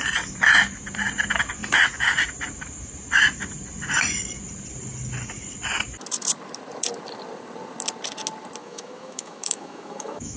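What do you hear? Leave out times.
Scattered small clicks, taps and scrapes of hands handling a plastic syringe and a plastic ink bottle, with the needle pushed through the bottle's foil seal, heard in several short cut-together stretches.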